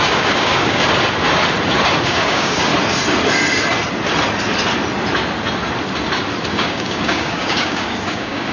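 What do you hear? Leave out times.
Freight cars of an intermodal stack train rolling past: steady rumble and hiss of steel wheels on rail with rapid clicking over the rail, and a few brief high wheel squeals.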